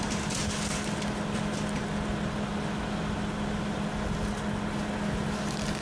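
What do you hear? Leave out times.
A steady low mechanical hum at one constant pitch.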